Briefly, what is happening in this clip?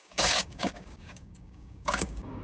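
Close-up eating sounds: mussel shells clicking and cracking as they are pulled apart by hand, with irregular crunches and rustles of paper and packaging.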